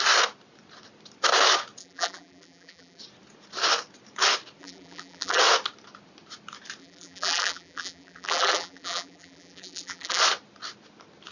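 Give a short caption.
3D-printed twisty puzzle being turned by hand, its plastic pieces scraping against each other with each twist.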